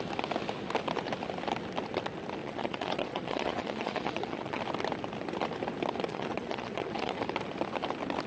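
Heavy rain pattering steadily on a tarp shelter: a dense, irregular spatter of drop impacts over a constant hiss.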